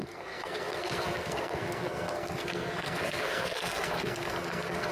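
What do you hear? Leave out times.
Kayak paddling on calm lake water: paddle blades dipping and splashing, with water lapping at the hull.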